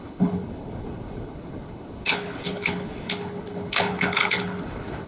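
Plastic drinking straws clicking and rattling against each other as a handful is gathered into a bundle of ten and wrapped with a rubber band. There are a few sharp clicks about two seconds in and a quick cluster of them around four seconds in.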